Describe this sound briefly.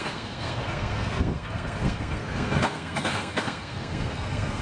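Intermodal freight cars rolling past close by, their wheels clacking steadily over the rails, with a faint high wheel squeal running underneath.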